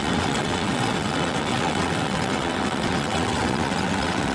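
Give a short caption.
Inside a Cessna 172's cabin: the engine and propeller running at low power with steady wind noise through the landing and rollout.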